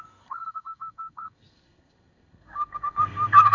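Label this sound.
zebra dove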